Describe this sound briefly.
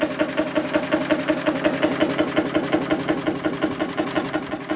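1937 Beijer 25 HP horizontal hot bulb engine running steadily at slow speed.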